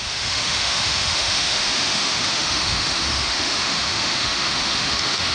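Steady rush of a waterfall's falling water, fading in at the start and cutting off abruptly near the end.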